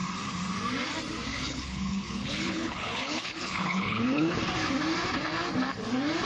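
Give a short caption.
Drift cars sliding sideways: engines revving up and down again and again as the throttle is worked through the slides, over steady tyre squeal and scrub.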